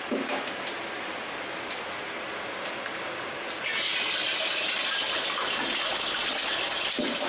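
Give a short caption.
Eggs frying in hot oil in a wok: a dense crackling sizzle full of spitting pops.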